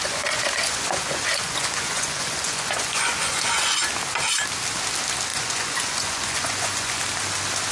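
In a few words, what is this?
knife on board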